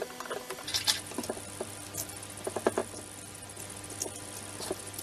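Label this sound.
hand tools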